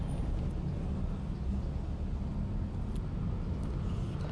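Steady road traffic noise: a continuous low rumble of passing vehicles.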